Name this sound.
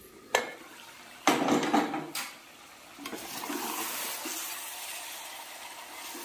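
frying food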